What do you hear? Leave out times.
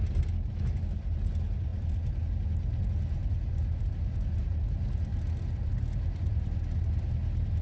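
Motor vehicle on the move.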